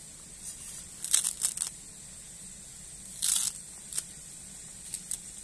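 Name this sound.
knife cutting herbs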